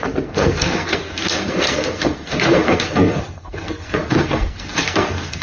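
A cardboard box being pried open by hand, its flaps pulled and torn, with the crinkle of gift wrap: a string of short, irregular crackles and snaps.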